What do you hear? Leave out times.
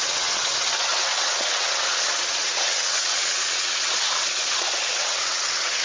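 Marinated chicken dropped into hot oil in a wok, sizzling loudly as it is stirred with a spatula.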